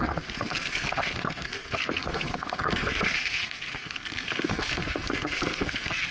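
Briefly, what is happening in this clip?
Scott Aspect 35 mountain bike ridden fast down a dirt singletrack: knobby tyres crunching and skittering over dirt, roots and loose stones, with the bike rattling over the bumps.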